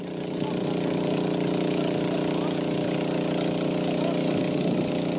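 JCB backhoe loader's diesel engine running steadily; the sound fades in at the start.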